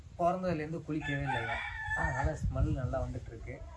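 A rooster crowing once, a long high call, over a man talking.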